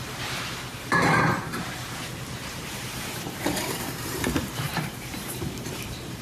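Metal food cans being handled on a granite countertop. There is a click at the start, a short clatter about a second in, then softer knocks as cans are picked up.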